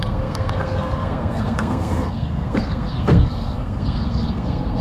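The rear passenger door of a 1996 Toyota Crown S150 is swung shut and closes with one solid thump about three seconds in. A few light clicks come before it.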